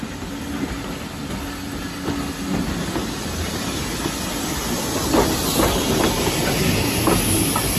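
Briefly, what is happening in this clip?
Steam-hauled heritage train, a saddle-tank locomotive with vintage wooden coaches, drawing near and running past, growing louder. As the coaches pass, the wheels click over the rail joints in a steady rhythm.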